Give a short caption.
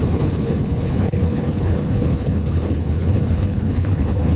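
Cabin noise of an Airbus A320-family airliner on approach with flaps extended, heard from a window seat over the wing: a steady, loud rumble of engines and airflow.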